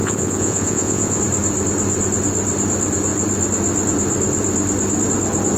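Continuous high-pitched pulsing trill over a low steady hum.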